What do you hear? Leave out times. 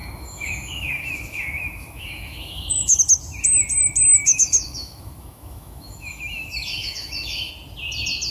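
Garden songbirds singing.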